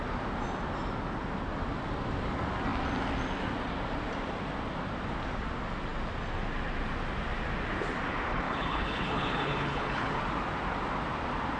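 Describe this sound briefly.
Steady road traffic noise, with a few short, high-pitched beeps now and then.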